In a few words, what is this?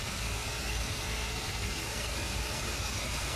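car engine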